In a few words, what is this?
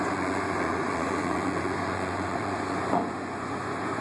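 tractor engine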